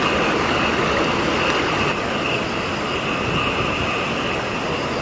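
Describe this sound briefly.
Night insect chorus.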